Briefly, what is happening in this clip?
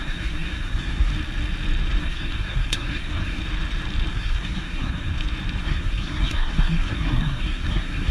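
Bicycle riding along an asphalt trail into a headwind: wind rumbling on the handlebar camera's microphone over steady tyre noise, with occasional light ticks and rattles from the bike.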